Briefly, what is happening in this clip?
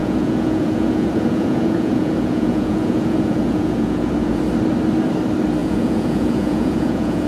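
JCB backhoe loader's diesel engine running at steady revs with an even, unchanging hum while the machine digs.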